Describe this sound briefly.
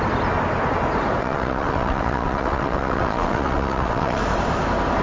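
Onboard sound of a Honda CB500F motorcycle: its parallel-twin engine running under a steady rush of road and wind noise on the camera microphone.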